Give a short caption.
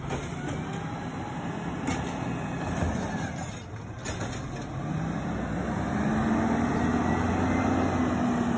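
Side-loading garbage truck's diesel engine revving up and down in repeated cycles, with a whining tone that climbs, holds and drops each time, as the truck's hydraulics work the lift and packer.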